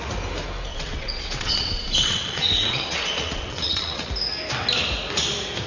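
Basketball game sounds in a gym: sneakers squeaking in short high-pitched chirps on the hardwood floor, and the ball bouncing, with voices in the echoing hall.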